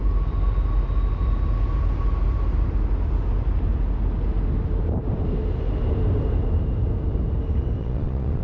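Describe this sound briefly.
Double-stack container freight train passing: a steady low rumble, with faint high squealing tones coming and going over it.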